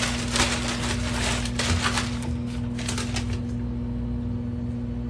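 Plastic poly mailer bag crinkling and rustling as it is handled and torn open, dense crackling for about the first three and a half seconds, then only faint handling over a steady low hum.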